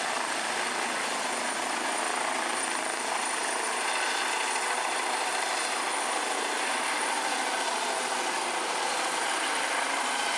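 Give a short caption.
Eurocopter EC135 air ambulance helicopter lifting off and climbing away overhead: steady rotor and turbine noise with a high, steady turbine whine.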